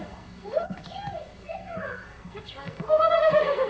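A young child's high-pitched squeals and vocalizing, in short rising and falling calls, then one long, wavering squeal about three seconds in, the loudest sound.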